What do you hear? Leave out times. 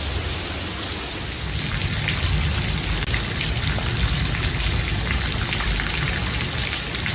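Heavy rain pouring down onto a paved patio, pebbles and artificial grass.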